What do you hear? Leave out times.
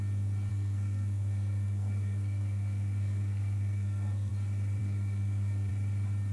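Steady low electrical hum with a fainter overtone and a few thin, high steady tones above it, unchanging throughout.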